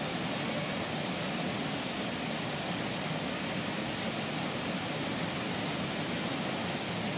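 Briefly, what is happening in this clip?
Waterfall running hard over sandstone ledges into a plunge pool: a steady, even rush of water.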